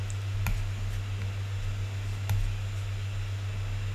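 Steady low electrical hum, with three faint sharp clicks spaced about two seconds apart: stylus taps on a tablet screen while handwriting is erased and rewritten.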